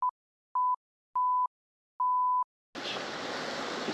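Four censor bleeps at one steady pitch, each longer than the last, over otherwise muted audio. About two and a half seconds in, the steady outdoor wind and water noise comes back.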